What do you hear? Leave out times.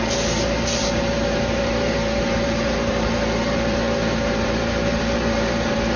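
Gravity-feed spray gun spraying paint onto a small-block Chevy engine.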